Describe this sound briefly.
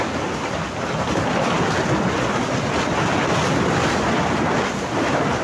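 Wind through a torn plastic greenhouse cover, the loose polyethylene sheets rustling and crackling unevenly, with gusts rising and falling.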